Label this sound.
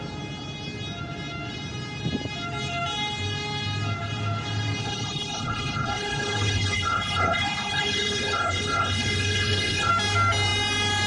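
fire engine siren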